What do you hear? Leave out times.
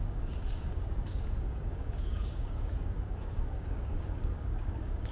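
Woodland birds singing.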